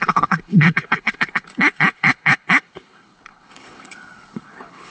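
Mallard duck call blown by a hunter. A fast run of feeding chatter slows, about a second in, into a string of separate loud quacks, roughly four a second, and stops about three seconds in.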